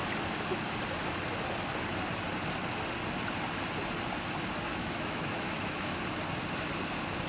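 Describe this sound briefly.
Floodwater rushing steadily along a flooded street, a continuous wash of flowing water, with a low steady engine hum underneath from a pickup truck idling in the water.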